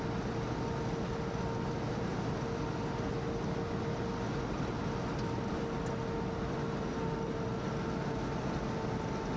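Semi truck cruising at highway speed, heard from inside the cab: steady engine and road noise with a constant hum that holds one pitch throughout.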